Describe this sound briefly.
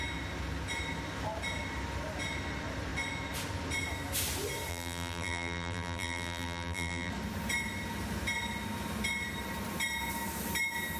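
Amtrak GE P42DC diesel locomotive pulling into the station and passing close by, its engine rumbling louder as it nears.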